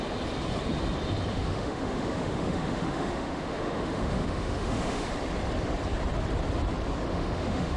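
Wind buffeting the microphone over open sea, with waves washing around the boat: a steady, rumbling rush of noise.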